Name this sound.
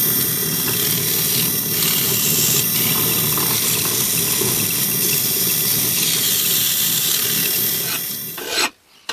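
hand file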